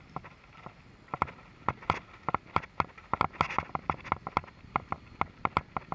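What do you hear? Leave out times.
Full-suspension Mongoose XC Salvo Comp mountain bike rattling over a bumpy grass-and-dirt trail: a rapid, irregular run of sharp clicks and knocks from the bike's chain and frame as it rolls over the rough ground.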